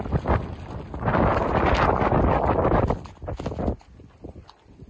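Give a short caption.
Storm wind buffeting the microphone in two long gusts.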